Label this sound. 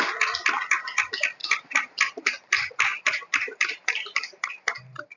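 applause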